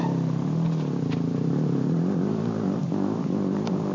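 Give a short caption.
Dirt bike engine running at low revs: a steady, slightly wavering low hum. A few faint clicks are heard over it.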